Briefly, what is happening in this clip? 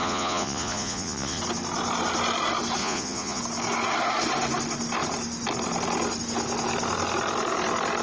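Toy radio-controlled Hummer's electric motor and gearbox whirring as it drives.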